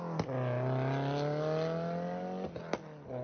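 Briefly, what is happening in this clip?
Turbocharged Subaru WRX flat-four engine accelerating hard through the gears. Its pitch climbs.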